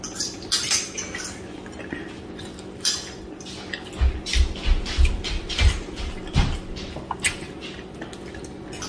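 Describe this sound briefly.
Light clicks and clinks of plates and cutlery on a stone tabletop during a meal, scattered irregularly.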